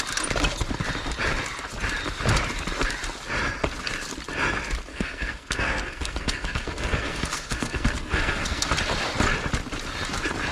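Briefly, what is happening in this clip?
Skis scraping and clattering over the snow through a series of turns, with wind rumbling on the microphone.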